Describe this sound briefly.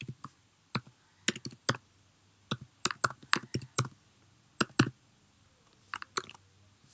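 Keystrokes on a computer keyboard: irregular runs of light clicks with short pauses between them as a line of code is typed.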